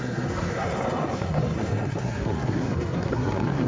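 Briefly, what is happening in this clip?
1800cc jet ski engine running steadily under way, with wind on the microphone and rushing water.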